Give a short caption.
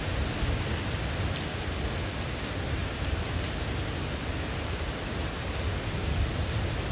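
Heavy rain pouring steadily, a dense, even hiss with no breaks.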